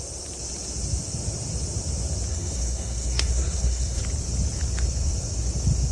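Outdoor ambience: a steady high-pitched insect drone over a low rumble, with a few faint ticks. Near the end comes a short burst of dry-leaf rustling.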